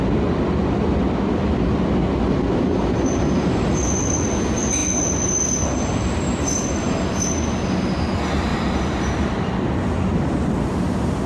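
Nagano Electric Railway 8500-series electric train (ex-Tokyu 8500) pulling into an underground station platform: a steady rumble of wheels and motors, with high-pitched squeals several times from about three and a half to seven and a half seconds in as it slows.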